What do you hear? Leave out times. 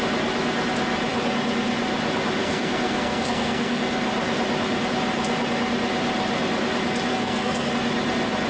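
Weiler Matador metal lathe running steadily, a constant hum from its motor and gearbox, while a drill in the tailstock drill chuck bores through a part spinning in the chuck.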